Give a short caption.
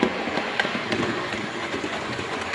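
H0-scale model train, a Roco SNCF BB 7200 locomotive hauling Electrotren RENFE Talgo coaches, running past close by, its wheels rattling and clicking over the rail joints.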